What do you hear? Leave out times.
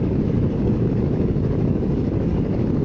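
Helicopter in flight: a steady, loud drone of rotor and engine, heaviest in the low end and unchanging throughout.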